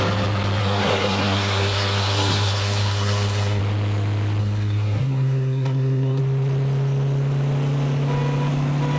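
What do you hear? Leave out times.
Big-turbo Audi A3's engine heard from inside the cabin during a hard run.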